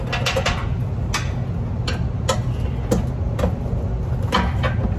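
Sharp metallic clicks and clacks from hand tools working on an air compressor's electrical box. They come at an irregular pace, some in small clusters, roughly two a second, over a steady low background hum.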